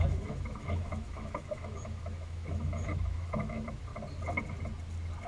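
A sharp knock right at the start, then the steady low rumble of a small boat out on the water, with scattered small knocks and clicks.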